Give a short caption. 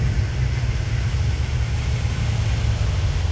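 Low, steady rumble of a Boeing 737 MAX 8's CFM LEAP-1B jet engines at low power as the airliner taxis.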